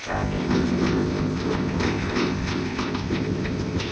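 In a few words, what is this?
mixer machine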